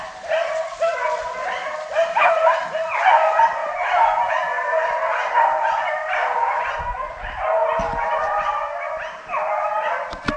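Several hunting dogs baying and yelping without a break while running a rabbit, their calls overlapping, with a few low knocks near the end.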